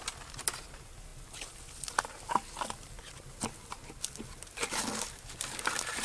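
Footsteps on dry ground littered with dead twigs, with irregular crackles and snaps of brittle branches underfoot.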